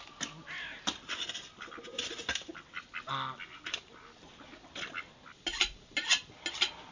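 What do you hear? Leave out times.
Chopping with a cleaver.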